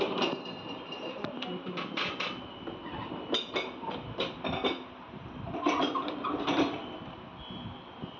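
Ceramic lidded pots, bowls and wooden food trays clinking and knocking as they are moved and set down on a tiled floor, in several short clusters of clatter.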